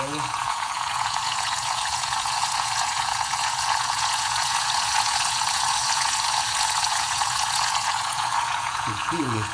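Tornado motorised shaker cup running, its small motor base spinning a vortex in the water to mix in BCAA powder: a steady whirring hiss of motor and swirling liquid.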